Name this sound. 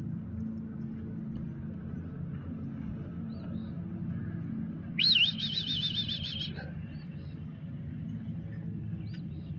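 bird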